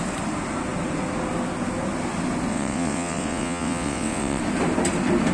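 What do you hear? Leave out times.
Hyundai crawler excavator's diesel engine running steadily as it digs soil and loads a tipper truck.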